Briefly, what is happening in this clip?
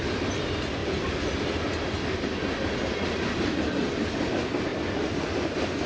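Hopper cars of a Canadian Pacific coke train rolling past.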